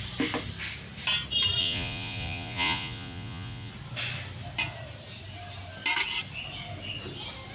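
A hand smearing mustard oil around the inside of stainless steel plates, with a faint rubbing and several sharp clinks and knocks as the steel plates are handled and set down.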